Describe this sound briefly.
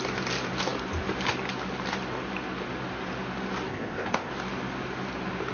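An Xtra Hot Cheetos bag crinkling as it is handled and reached into.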